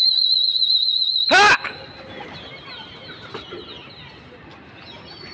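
Shrill, warbling whistles from pigeon flyers driving their flock. The first whistle is loud and held for about a second and a half and is cut off by a brief loud burst. Fainter whistles follow, and one slides downward near the end.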